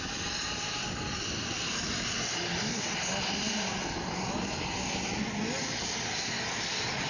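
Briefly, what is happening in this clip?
The gas-turbine engine of a large radio-controlled F-16 model jet running steadily at high power, with a thin high whine on top.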